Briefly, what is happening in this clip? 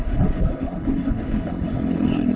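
Street traffic from a moving vehicle: steady engine, tyre and wind noise, with motorbikes and cars passing close.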